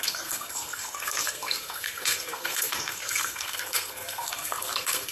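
Thin clear plastic lids handled and pressed onto small plastic pudding cups: irregular sharp plastic clicks and crinkles, about one every second.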